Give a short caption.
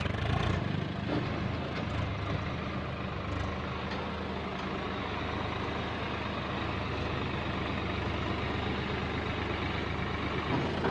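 Swaraj 744 XT tractor's three-cylinder diesel engine running.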